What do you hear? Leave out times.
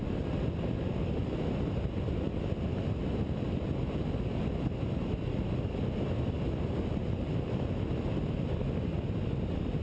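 Steady rush of wind and road noise from a Honda ST1300 motorcycle cruising at highway speed, heard through a camera mounted on its fairing, with the wind buffeting the microphone.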